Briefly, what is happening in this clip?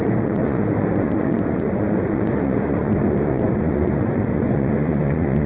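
A steady, loud, low rumble runs throughout, with a few faint clicks of a putter striking golf balls.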